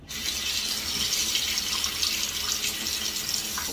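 Bathroom tap running steadily into the sink, starting about a third of a second in and shutting off just before the end.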